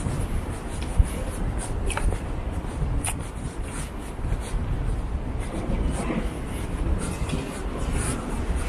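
Scratchy rustling and scuffing close to a handheld camera's microphone as it is carried along a city sidewalk, over a low street rumble, with one sharp knock about a second in.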